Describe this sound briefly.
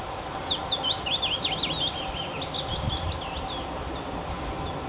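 A small songbird singing a twittering run of quick high notes that thins into sparser chirps, over a steady outdoor background hum.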